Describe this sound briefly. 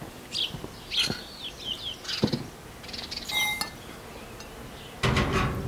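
Scattered light clinks of crockery and cutlery at a table, with a few soft knocks, while small birds chirp.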